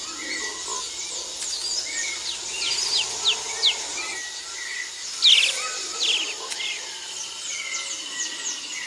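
Tropical rainforest birds calling: a busy mix of short chirps, quick falling whistles and trills, the loudest a burst of chirps a little past the middle.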